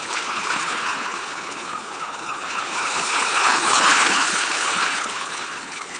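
Ocean surf washing ashore, swelling to its loudest about three and a half seconds in and then easing off.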